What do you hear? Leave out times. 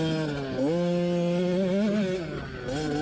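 50cc two-stroke youth motocross bikes revving hard, engine pitch repeatedly climbing and dropping back as the riders open and close the throttle, with more than one bike heard at once at times.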